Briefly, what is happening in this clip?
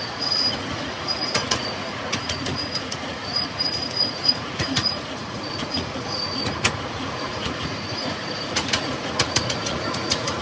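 Miniature railway train running along its track: a steady clatter of wheels over the rails, with a high wheel squeal that comes and goes, strongest on a curve.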